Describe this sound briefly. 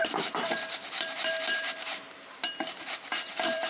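Peeled quince rubbed back and forth on a handheld metal grater over a glass bowl: quick rasping strokes with a ringing note under them.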